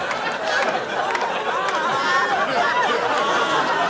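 Many voices talking over one another at once: crowd chatter with no single clear speaker.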